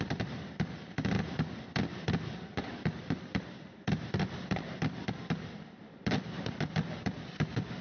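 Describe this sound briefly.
Kerala temple-festival fireworks (vedikettu) going off: a dense barrage of rapid bangs and crackles in waves, broken by a few short pauses.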